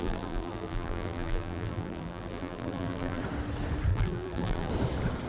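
Small waves washing over a rocky shore, with wind buffeting the microphone.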